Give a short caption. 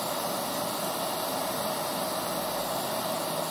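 Hotery HZ-8389 hand torch burning LPG from a gas bottle.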